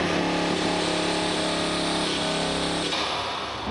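Modified Audi 2.5 TFSI turbocharged five-cylinder engine, fitted with an open cone air intake, running with a steady, even note held for about three seconds before it falls away.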